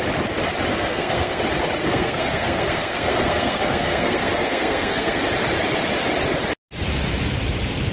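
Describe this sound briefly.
Ocean surf from a heavy storm swell breaking on a beach, a steady roar of waves.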